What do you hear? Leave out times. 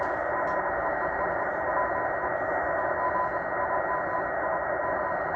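Morse code from the M12 numbers station: a keyed beeping tone that switches rapidly on and off, under steady shortwave hiss, received in upper sideband on a Tecsun H-501x portable radio.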